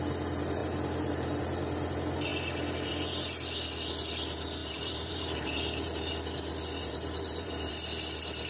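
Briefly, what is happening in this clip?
Faceting machine's lap spinning with a piece of Oregon sunstone held against it, a steady motor hum under a gritty rubbing hiss as the stone is ground.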